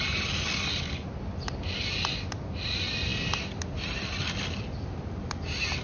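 Transforming robot car toy's small electric motor and plastic gears whirring in short spells, with sharp clicks of plastic parts, as it unfolds from car into robot.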